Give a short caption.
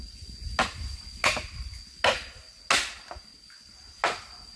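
Wood being chopped with a blade.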